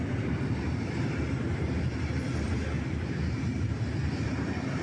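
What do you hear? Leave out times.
Intermodal container freight train hauled by an FS E652 electric locomotive passing at speed: a steady, loud rumble and clatter of wagon wheels on the rails, with a few brief sharp knocks along the way.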